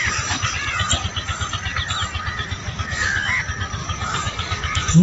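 Birds chirping and calling over open farmland, above a low, fast-pulsing rumble. Near the end comes a loud, short, low-pitched call of under a second.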